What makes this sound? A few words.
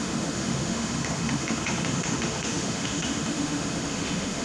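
clicks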